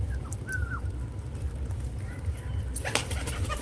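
Domestic pigeons feeding on a concrete rooftop: faint scattered clicks of pecking, a few short high chirps in the first second, and a brief loud flurry of pigeon wing flaps about three seconds in, over a steady low wind rumble.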